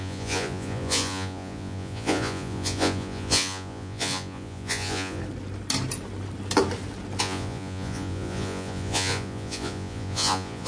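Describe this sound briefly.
A metal spatula scrapes and knocks against a metal pot while stirring a chicken and potato curry as it fries, with a sizzle underneath.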